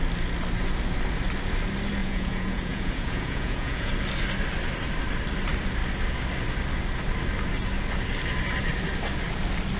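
Steady low engine hum with a faint constant tone, mixed with wind rumble on the microphone.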